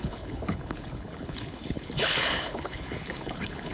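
Water lapping at a kayak with small drips and ticks, and one short hissing whoosh about one and a half seconds in as a leopard seal breaks the surface beside it.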